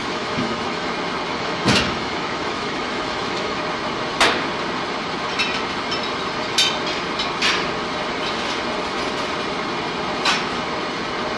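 Loud, steady machinery noise on a pipe coating line, with about six sharp metallic clanks scattered through it. The loudest clank comes about four seconds in.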